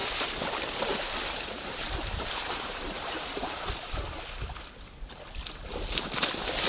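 Chest waders splashing and sloshing step by step through a shallow muddy puddle, with wind rumbling on the microphone.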